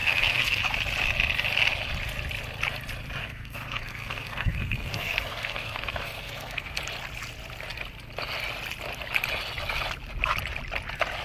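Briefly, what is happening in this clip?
Shallow water splashing and trickling as plastic toy trucks are dragged through it, with small scattered clicks.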